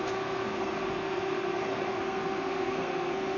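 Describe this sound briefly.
Steady mechanical hum holding one constant mid-pitched tone, with a few faint light clicks as aluminum bar stock is set into the lathe chuck.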